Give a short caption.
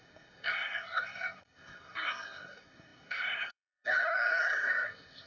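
A series of high, pitched animal cries that bend up and down in pitch.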